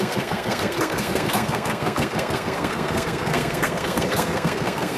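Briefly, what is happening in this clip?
Small vintage stationary engines running with a fast, even chugging.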